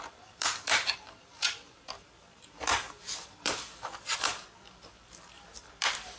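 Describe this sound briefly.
Sharp plastic clicks and snaps, about fifteen at irregular intervals, as the retaining latches of a Dell Inspiron 15 3000 laptop keyboard are pried and released and the keyboard flexes in its bezel.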